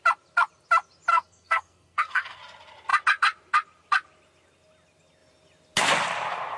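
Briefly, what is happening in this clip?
Wild turkey calling close by.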